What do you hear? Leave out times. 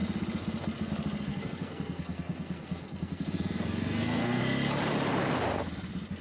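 Can-Am Outlander ATV engine running at a steady, throbbing idle close by.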